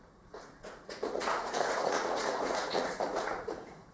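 Audience applauding: a few claps about half a second in, swelling to full applause after a second, then dying away near the end.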